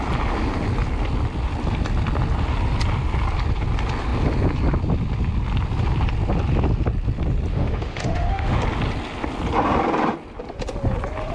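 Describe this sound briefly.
Wind buffeting the camera microphone, mixed with the rumble of mountain-bike tyres rolling over loose gravel on a fast descent. A few short rising whines break through now and then.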